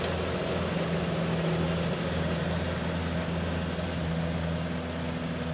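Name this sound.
diesel engine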